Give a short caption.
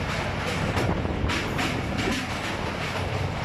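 Passenger train crossing a steel truss rail bridge, heard from the carriage side: a steady rumble with dense, rapid clattering of wheels on the rails.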